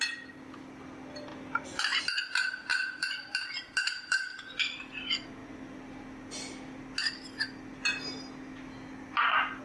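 Metal spoon clinking against glass bowls: a quick run of about a dozen taps, about four a second, each ringing briefly, then a few scattered clinks, as cream is scraped and tapped out of a small glass bowl into a glass mixing bowl.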